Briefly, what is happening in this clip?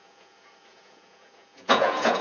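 Metal lathe running in reverse at raised speed, its motor and gear train whining steadily with several tones while the leadscrew drives the carriage back along the thread being cut.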